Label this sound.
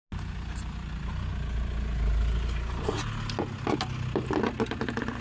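starter motor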